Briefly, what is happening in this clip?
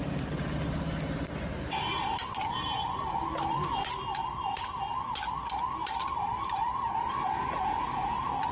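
Hammer blows on a hot-cut chisel cutting through a red-hot truck leaf spring on an anvil, a run of sharp metal strikes.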